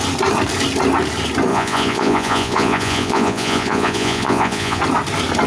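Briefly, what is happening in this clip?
Cow being milked by hand into a plastic bucket: a steady rhythm of milk squirts striking the bucket and the milk already in it, as the two hands work the teats in turn.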